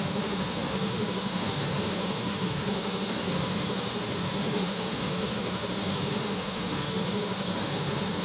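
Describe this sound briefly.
Compressed-air paint spray gun hissing as primer is sprayed onto a car door, the hiss swelling and easing as the trigger is worked, over a steady mechanical hum.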